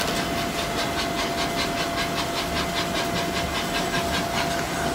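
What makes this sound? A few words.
cat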